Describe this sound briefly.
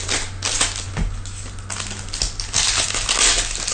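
Shiny wrapper of a trading-card pack crinkling and tearing as it is handled and ripped open by hand, in irregular crackles throughout.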